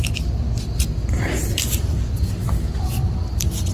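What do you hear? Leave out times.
Blue painter's tape being pulled off the roll and wrapped around the eyelet of a lead fishing weight: scattered crackles and clicks.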